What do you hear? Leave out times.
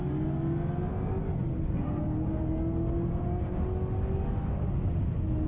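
Car engine running steadily at low revs.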